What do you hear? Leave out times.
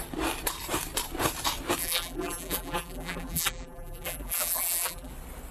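Close-miked biting and chewing of refrozen ice blocks coated in buckwheat powder: a dense, continuous run of crisp, crackling crunches.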